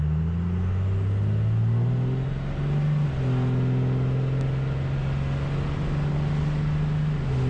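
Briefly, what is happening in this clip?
Dodge Ram's 24-valve 5.9 L Cummins inline-six turbodiesel pulling under load, heard from inside the cab.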